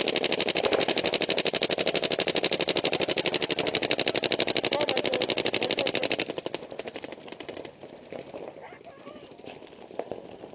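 Paintball markers firing in a rapid, unbroken stream of shots that stops sharply about six seconds in, followed by scattered single shots.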